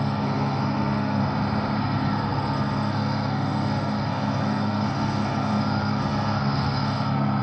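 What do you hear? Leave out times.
A fire truck's Detroit Diesel six-cylinder diesel engine idling steadily.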